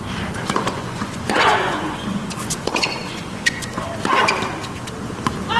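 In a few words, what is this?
tennis racket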